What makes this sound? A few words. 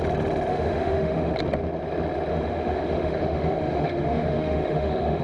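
mini bike engine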